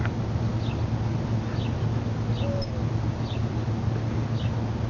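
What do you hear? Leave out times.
A small bird chirping at a seed feeder.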